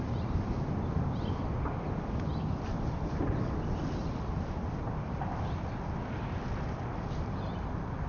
University Hill, Boulder, CO, USA - Wednesday Afternoon
Walking home from the hill I hit a hot spot where I started hearing a variety of various noises.
February 2013